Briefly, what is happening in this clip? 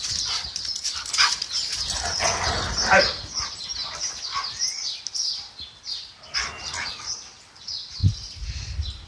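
Huskies and a pointer-type dog vocalizing while they play-fight: low rumbling sounds.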